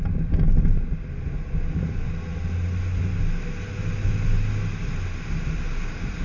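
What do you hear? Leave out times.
A 2004 Volkswagen Jetta driving along a road, heard as a steady low engine and tyre rumble with wind noise on the microphone.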